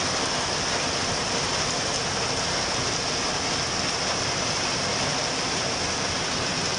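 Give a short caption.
Heavy rain pouring steadily onto flooded ground, a dense, even hiss without a break.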